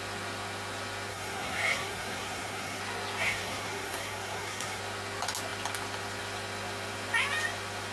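Three short high-pitched calls that bend in pitch, each well under a second, about one, three and seven seconds in, over a steady low hum. Two quick sharp clicks about five seconds in.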